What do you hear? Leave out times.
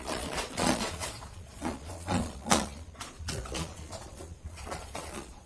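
Plastic weaving strips of a bayong bag crinkling and clicking as they are handled and worked by hand, in irregular bursts over a low steady hum.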